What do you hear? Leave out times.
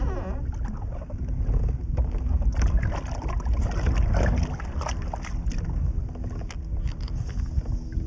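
Wind buffeting the microphone of a kayak-mounted camera, with low rumble that swells and eases, small water splashes and knocks against the kayak, and a faint steady hum underneath for most of the time.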